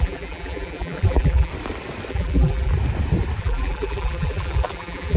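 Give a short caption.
Heavy rain pouring down steadily, with uneven gusts of wind rumbling on the microphone.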